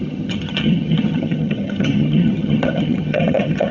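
Scattered light clicks and knocks of an aluminium carry case being opened and rummaged through by hand, with a quick cluster of sharper clicks near the end.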